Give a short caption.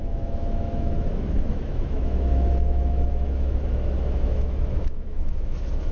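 City bus engine and drivetrain heard from inside the passenger cabin: a steady low rumble, with a faint whine that rises in pitch as the bus gathers speed.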